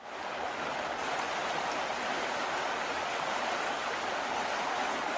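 Steady rush of running water, as from a stream, fading in quickly at the start.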